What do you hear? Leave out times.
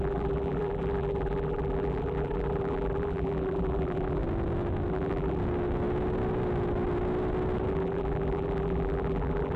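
FPV quadcopter's electric motors and propellers whining steadily in flight.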